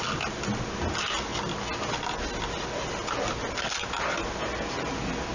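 Cardstock paper box handled by hand, its flaps being folded and pressed into place: faint scattered crackles and soft clicks, the clearest about a second in and near four seconds in.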